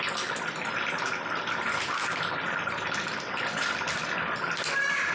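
A thick pointed gourd and prawn curry simmering in a steel kadai: the gravy bubbles steadily, with many small irregular pops as bubbles burst at the surface.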